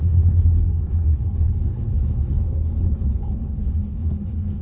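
Steady low rumble of a car's engine and road noise heard from inside the cabin as the car drives in traffic.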